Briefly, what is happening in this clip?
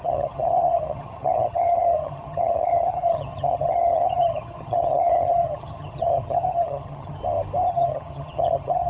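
Spotted doves cooing.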